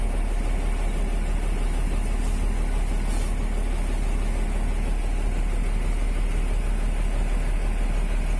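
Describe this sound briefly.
Mercedes-Benz 1417 truck's diesel engine idling steadily on a warm-up run, heard from inside the cab.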